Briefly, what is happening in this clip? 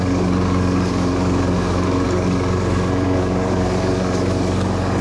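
Self-propelled Toro Personal Pace lawn mower's Briggs & Stratton 190cc single-cylinder engine running steadily at constant speed while mowing, with no change in pitch.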